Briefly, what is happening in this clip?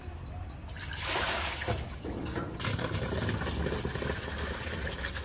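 Water running from an outdoor pipe tap into a plastic basin, splashing as vegetables are rinsed under it by hand.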